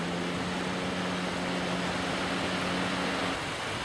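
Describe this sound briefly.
Personal watercraft (jet ski) engine droning steadily at a distance under heavy wind noise on the microphone.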